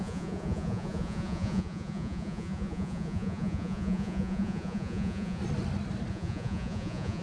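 Two diesel locomotives running with a steady low engine rumble as they slowly pull a string of hopper cars.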